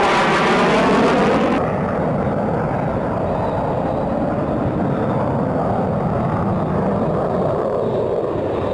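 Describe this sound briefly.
Jet noise from the F-4 Phantom II's two J79 turbojets as it flies past and climbs away.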